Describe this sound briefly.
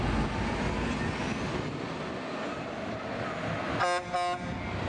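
Heavy MAN truck pulling out with its diesel engine running, and a truck horn sounding.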